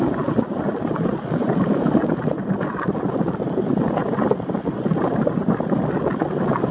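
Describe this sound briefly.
Steady noise of a car driving slowly, with wind buffeting the microphone.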